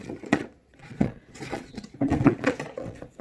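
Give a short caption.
Cardboard rustling, scraping and knocks as a white camera box is lifted out of a cardboard shipping carton and the carton is handled.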